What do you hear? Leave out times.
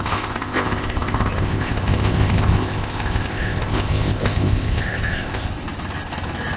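Tractor engine running steadily with a low drone as the tractor drives along a dirt track.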